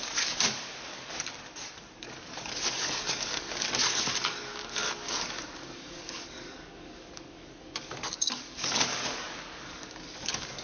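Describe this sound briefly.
Irregular knocks, thuds and scuffing as sacks are shifted and stacked on a basement floor.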